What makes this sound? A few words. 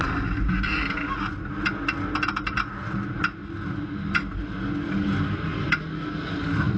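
race car engine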